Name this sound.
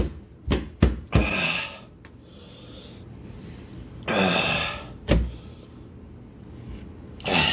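human groan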